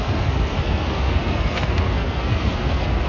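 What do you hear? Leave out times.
Raging muddy floodwater rushing in a steady, low, heavy noise.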